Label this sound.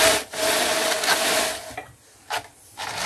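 drum carder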